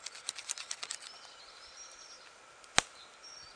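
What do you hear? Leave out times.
Small wood fire crackling in a folding camp stove.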